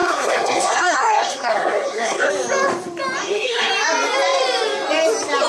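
A group of young children talking and exclaiming over one another, several high-pitched voices overlapping throughout.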